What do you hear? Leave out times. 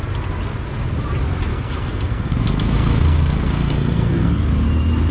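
Busy market street.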